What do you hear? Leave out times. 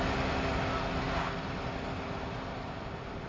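Noise inside a vehicle driving on a wet road: steady engine hum with tyre and wind noise.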